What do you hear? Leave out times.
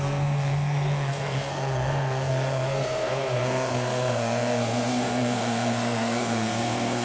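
Semi truck's diesel engine running at full throttle as it pulls a weight-transfer sled, a loud, steady drone.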